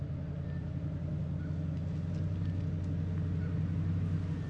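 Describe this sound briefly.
Toyota LandCruiser 100 series 4WD driving along, its engine running steadily with a low note that rises and falls as it goes.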